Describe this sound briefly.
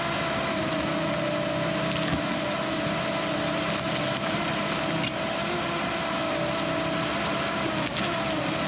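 Hyundai HX210AL excavator's diesel engine running steadily under work, with a steady whine over the engine note.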